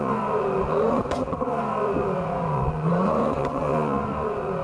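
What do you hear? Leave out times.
Exhaust of a tuned 2006 Ford Focus ST's turbocharged 2.5-litre five-cylinder, free-revved while standing still: about eight sharp blips of the throttle, each rising quickly and falling back to a steady idle.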